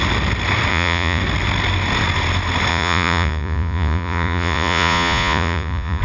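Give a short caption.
Freefall wind rushing over a skydiver's body-worn camera, a loud steady rush of air.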